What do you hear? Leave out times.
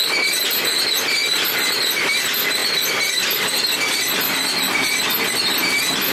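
John Deere 567 round baler running, its belts, rollers and drive chains turning with a steady mechanical clatter and a high-pitched tick repeating at an even pace.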